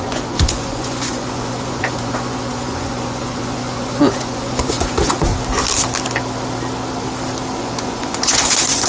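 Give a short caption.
A foil-wrapped trading card pack and its cardboard box handled by gloved hands: bursts of crinkling and rustling with quieter stretches between, over a steady low hum.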